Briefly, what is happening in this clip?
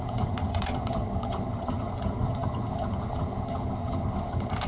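Loop of metal ball chain in a kinetic sculpture clicking and rattling irregularly as it is pulled up by a sprocket wheel and falls in a heap onto a flat disc, over the drive motor's steady low hum.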